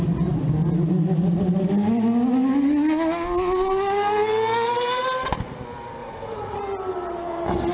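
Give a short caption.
Mazda 787B's four-rotor R26B rotary engine running loud as the race car passes and pulls away.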